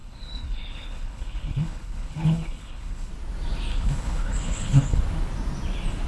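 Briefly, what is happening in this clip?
A small songbird chirping.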